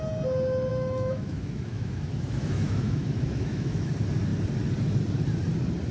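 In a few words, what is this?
crossing alarm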